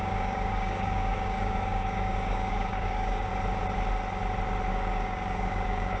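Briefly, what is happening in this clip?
Motorcycle engine running steadily at cruising speed, with wind noise rushing over the microphone.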